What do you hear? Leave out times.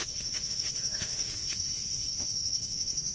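A steady high-pitched insect chorus drones, with light rustles and clicks of dry corn husks being stripped from the ears.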